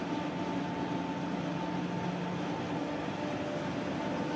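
Peanut shelling and grading line running: a steady machine din with a constant low hum over dense noise.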